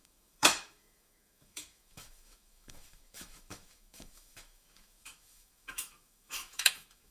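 Irregular knocks and taps of a large stretched canvas being gripped and handled on its easel, with a sharp knock about two-thirds of a second in and another near the end.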